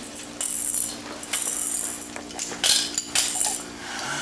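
Plastic baby toys on a bouncer seat's toy bar rattling and clinking in several short bursts as the baby grabs and shakes them, over a faint steady low hum.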